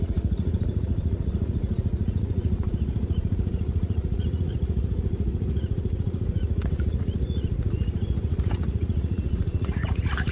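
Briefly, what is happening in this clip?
A motor running steadily with a low, even drone.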